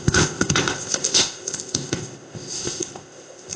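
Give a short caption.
Plastic clicks and snaps as the Samsung Galaxy S3's mid-frame is pressed down onto the phone and its clips snap into place.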